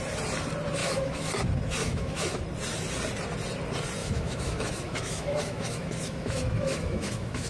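Fingers scraping and tapping spices and ginger-garlic paste off a plastic plate into a plastic tub of minced meat: faint rubbing with many light, irregular clicks and scrapes.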